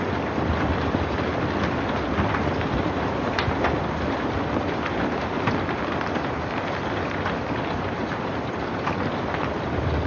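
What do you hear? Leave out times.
Steady rain falling on window glass, with scattered sharper drop ticks over an even hiss and a low steady rumble underneath.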